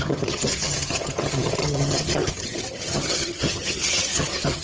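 A trading-card hobby box being handled and turned over, its plastic wrapping crinkling and rustling, with scattered small taps and one sharp knock about two and a half seconds in.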